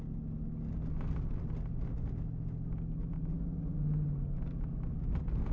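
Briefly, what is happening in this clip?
Pickup truck driving on a sandy dirt track, heard from inside the cab: a steady engine drone over tyre and road noise, with knocks and rattles from the rough surface.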